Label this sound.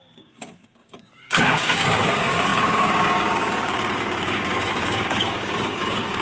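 tractor engine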